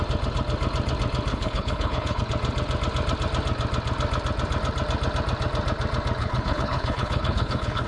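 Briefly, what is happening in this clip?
Small fishing boat's engine running steadily at trolling speed.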